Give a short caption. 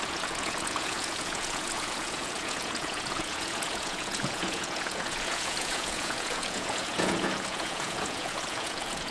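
Hot oil in a deep fryer sizzling steadily around frying chicken, with scattered small pops.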